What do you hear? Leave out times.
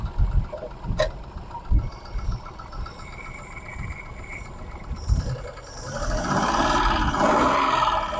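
Perodua Kancil's small three-cylinder petrol engine idling with an uneven low pulsing, run so the newly replaced camshaft oil seal can be checked for leaks.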